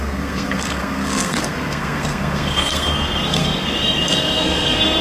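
Close-up eating sounds: fingers squishing and mixing cooked rice on a steel plate, with wet chewing and smacking. One sharp click about one and a half seconds in.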